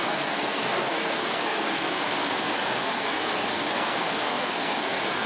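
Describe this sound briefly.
River whitewater rapids rushing over and around boulders: a steady, unbroken rush of water.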